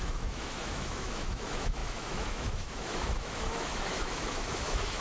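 Wind rumbling unevenly on the microphone aboard a sailing yacht under way, over a steady rush of wind and water.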